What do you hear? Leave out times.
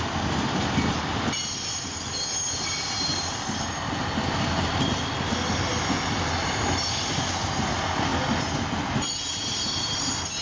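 Freight train wagons rolling past on the rails, with a steady loud rumble and the clack of wheels over rail joints.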